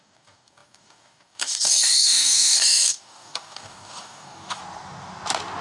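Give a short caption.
Polaroid integral cameras being loaded with 600 film packs.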